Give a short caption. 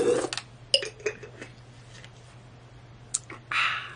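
A person drinking apple juice from a glass bottle.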